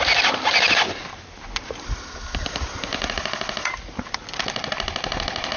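Airsoft electric guns firing on full auto: two runs of rapid, evenly spaced clicking shots, the second starting about two thirds of the way in and running on. In the first second there are two short, loud bursts of noise.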